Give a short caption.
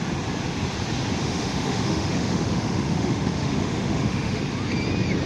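Sea surf breaking and washing up a sand beach: a steady, continuous rush of waves.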